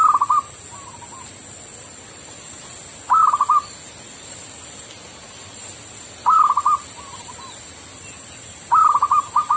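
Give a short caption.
Zebra dove (perkutut) calls.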